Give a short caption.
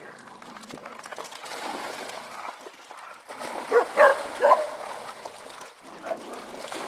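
Several dogs barking in short bursts while they play.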